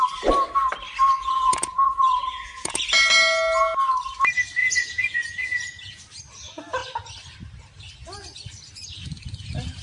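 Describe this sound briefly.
African lovebird chirping: rapid, high-pitched chatter that runs on and off throughout.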